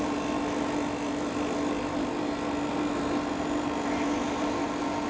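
Foam-cutting machine running steadily while slicing memory foam into a 1 mm sheet: a constant low hum over an even mechanical whir.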